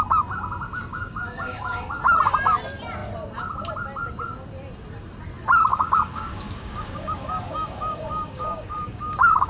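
Zebra dove (perkutut) cooing in four bouts of rapid staccato notes, each opening with a louder burst, about every three seconds, over a steady low background rumble.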